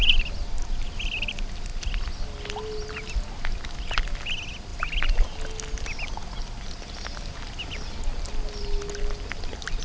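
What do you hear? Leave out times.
Ducks calling on a lagoon.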